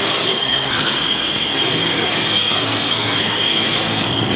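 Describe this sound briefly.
Steady rushing of wind and a motorcycle engine, heard from the back of a moving motorbike.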